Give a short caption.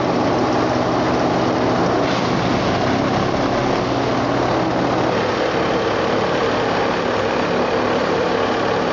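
Plasser & Theurer 08-32 Unimat 4S track tamping machine working on a railway switch: its engine, hydraulics and vibrating tamping tines run steadily as the tines go down into the ballast and lift out again.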